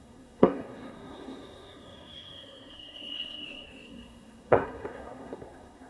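Aerial fireworks: a sharp bang about half a second in, then a high whistle slowly falling in pitch for about three and a half seconds, ending in a second bang with a few small crackles after it.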